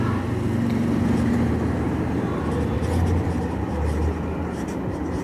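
Marker pen writing on a sheet of paper: faint, scratchy strokes over a steady low hum.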